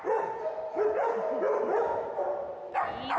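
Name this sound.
dog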